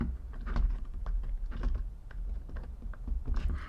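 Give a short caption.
Irregular light taps and clicks of fingers and long fingernails pressing paper picture pieces onto a wall clock's face.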